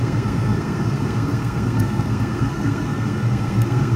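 Steady engine and road noise heard from inside the cabin of a moving car: a low hum with an even hiss above it.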